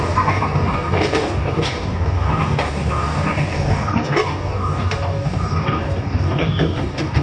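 Bulldozer's diesel engine running with a steady low rumble while a backup alarm beeps over and over, about once a second, with a few sharp knocks among them.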